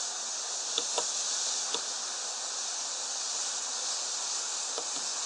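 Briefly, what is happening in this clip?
Steady high hiss with a handful of sharp, irregular taps: a bird pecking at a block of suet in a wire spiral feeder.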